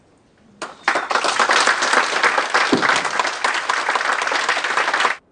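Audience applauding: the clapping starts about half a second in, swells quickly to a dense, loud patter and cuts off suddenly shortly before the end.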